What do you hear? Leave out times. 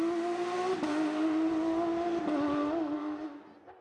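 Rally cars driven flat out on a special stage.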